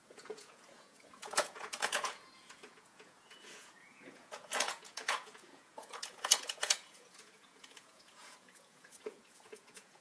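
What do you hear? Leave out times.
Dogs nosing and pushing plastic puzzle feeders, kibble and hard plastic parts clattering in three short bursts of rapid clicks, with lighter ticking between.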